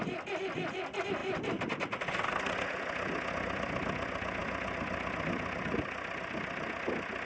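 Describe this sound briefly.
David Brown 996 tractor's diesel engine, first start after ten years standing.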